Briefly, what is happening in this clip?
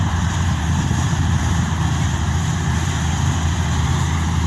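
Combine harvester running steadily.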